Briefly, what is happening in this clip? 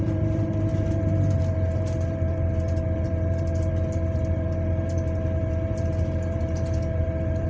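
Bus interior with a steady, multi-tone whine from a fan.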